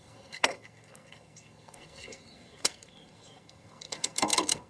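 Wire strippers snapping shut on an insulated wire and pulling off the insulation: a sharp click about half a second in, another near three seconds, and a quick run of clicks near the end.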